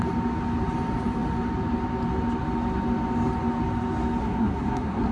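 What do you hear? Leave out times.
Steady cabin noise inside an Airbus A320neo taxiing with its engines at low power: an even rush with a low hum and a thin higher whine held steady.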